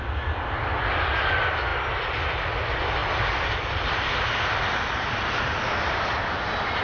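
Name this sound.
jet engine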